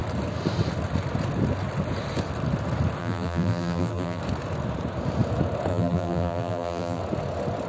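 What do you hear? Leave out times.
A vehicle on the move.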